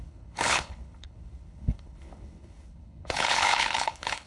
Sound effects > Objects / House appliances
Hair Dryer cord 1
A hair dryer cord is pulled out of the body of a hairdryer from its retracted position.